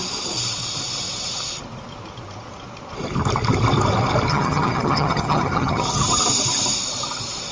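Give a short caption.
Scuba diver breathing through a regulator underwater, over about two full breaths. Each inhale is a high hiss through the demand valve. Each exhale is a loud bubbling rush from the exhaust.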